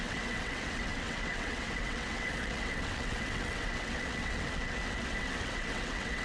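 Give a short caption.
Wind buffeting the camera microphone: a steady rumble that rises and falls, with a faint steady high whine behind it.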